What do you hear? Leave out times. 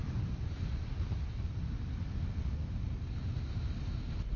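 Steady wind rush on the microphone of a KTM Duke 390 motorcycle riding at highway speed, strongest at the low end, with the bike's running and road noise blended into it.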